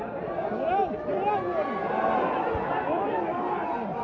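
Football crowd shouting, many voices overlapping, louder from about a second in as a goalmouth attack builds.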